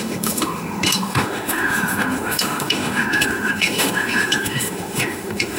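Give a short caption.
Sharp metallic clicks and scrapes of compressor parts being handled and fitted into an air compressor crankcase.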